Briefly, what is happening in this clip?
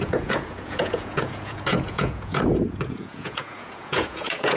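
Hand scraper chipping and scraping dry-ice-frozen sound deadening off a car's steel floor pan: a run of irregular sharp knocks and cracks mixed with scraping as the brittle deadener breaks away.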